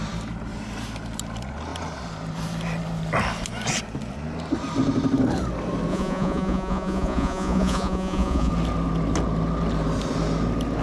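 Yamaha WaveRunner jet ski engine running steadily at low speed on the water. About five seconds in it picks up a little and then holds a steady, slightly louder note with a thin whine over it.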